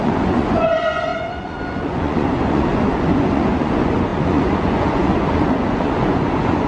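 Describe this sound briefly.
Vande Bharat Express electric trainset passing close by with a steady loud rush of wheel and air noise.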